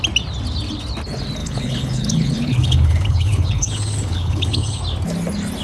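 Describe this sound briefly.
European goldfinches chirping and twittering, many short high calls throughout.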